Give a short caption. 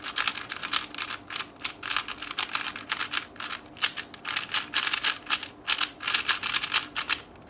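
Aosu WR 4x4 speed cube being turned rapidly by hand: a fast clatter of clicking plastic layers, with a few short breaks.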